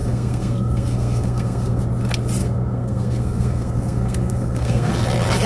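Steady low hum of a car's engine and tyres heard from inside the cabin while driving, with a couple of faint clicks.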